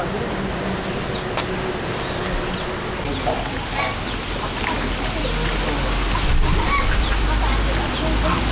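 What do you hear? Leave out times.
Domestic fowl calling now and then in short pitched calls.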